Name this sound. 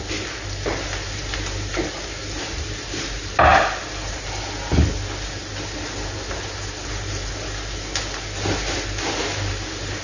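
frying pan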